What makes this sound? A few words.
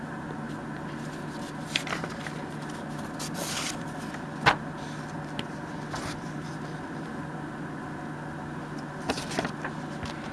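scissors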